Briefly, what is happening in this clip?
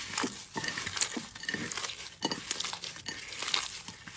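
Hands squeezing and kneading slime, making many quick wet clicks, pops and crackles.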